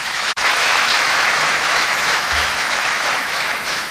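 Large audience applauding, a steady even clatter of many hands that starts up fully about half a second in.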